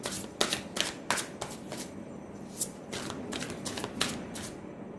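A deck of tarot cards being shuffled by hand: a run of quick, irregular card snaps and slides, about three a second, stopping shortly before the end.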